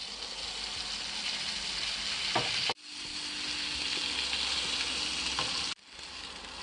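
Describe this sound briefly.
Pambazo rolls soaked in guajillo chile sauce sizzling as they fry in oil in a frying pan.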